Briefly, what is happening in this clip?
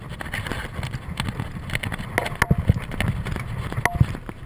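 Mountain bike riding fast over a dirt trail.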